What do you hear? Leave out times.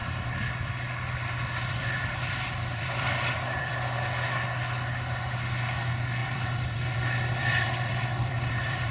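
Steady whine of a multirotor camera drone's propellers over the running CASE IH 2166 Axial-Flow combine harvesting corn. The sound grows gradually louder as the combine comes closer.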